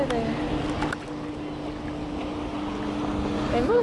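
Pontoon boat's outboard motor running at a steady pitch while under way, with wind and water rushing past the hull.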